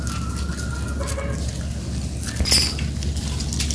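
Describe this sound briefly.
Dry leaves crackling and rustling in quick, irregular clicks as macaques move and forage over leaf-strewn ground.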